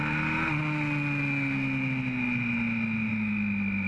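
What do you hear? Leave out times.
YCF 125cc single-cylinder four-stroke pit bike engine heard onboard at racing pace, revving hard and loud. Its pitch climbs through each gear, drops sharply at every upshift, and sinks more slowly as the throttle is closed for corners, over and over.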